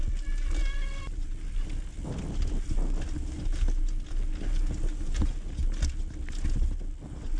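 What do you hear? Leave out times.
Mountain bike running fast down a rooty forest dirt trail: heavy wind rumble on the microphone, with tyres and frame clattering and knocking over roots and bumps throughout.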